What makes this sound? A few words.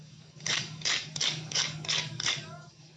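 pakora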